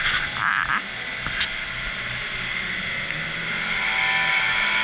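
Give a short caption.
Steady hum and hiss of stone-shop machinery.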